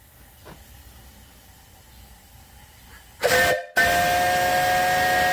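Three-chime steam whistle on a steam boiler blowing a loud chord of several steady tones. It gives a short blast about three seconds in, breaks off for a moment, then blows steadily until it cuts off at the end.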